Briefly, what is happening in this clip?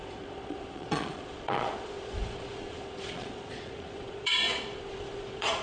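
Metal cookware and utensils clinking and knocking a few times.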